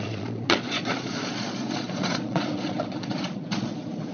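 Snowboard sliding over snow: a rough scraping hiss broken by several sharp knocks, the loudest about a second in.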